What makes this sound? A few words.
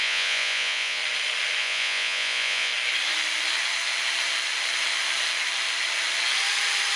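polisher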